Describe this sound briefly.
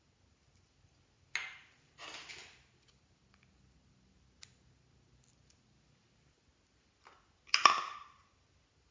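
Small plastic containers being handled and opened.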